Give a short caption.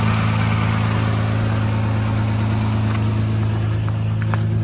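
Toyota Camry 3.5-litre V6 engine (2GR-FE) idling steadily under the open hood.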